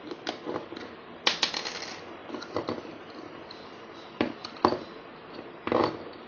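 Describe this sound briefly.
Hard plastic clicks and clatter as a bicycle alarm's plastic housing is handled and its battery compartment opened.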